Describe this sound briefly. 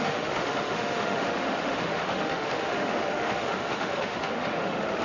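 LNER K1 class 2-6-0 steam locomotive no. 62005 approaching under steam.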